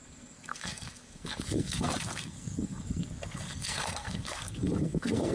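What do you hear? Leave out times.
Hands splashing and sloshing in shallow muddy water while groping for fish.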